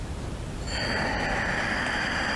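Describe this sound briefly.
A woman breathing deeply in time with cat-cow spinal movements.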